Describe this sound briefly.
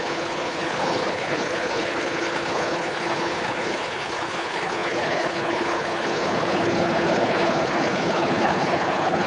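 High-pressure water spraying from the spinning nozzles of a rotating underbody car-wash head against the car's underside and the tiled floor: a steady hiss over a steady motor hum.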